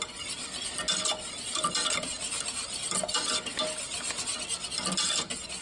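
Wire whisk stirring a thickening milk-and-roux white sauce in a stainless steel saucepan: irregular scraping strokes, with short ringing taps as the wires strike the pan.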